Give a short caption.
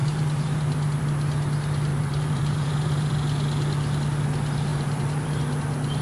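A machine running steadily with a constant low hum over an even background hiss.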